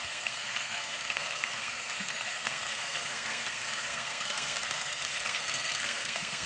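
Steaks frying in hot oil in a pan, a steady, even sizzle.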